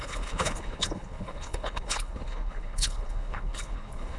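A person chewing and biting fried chicken close to the microphone, with irregular short clicks from the mouth and food.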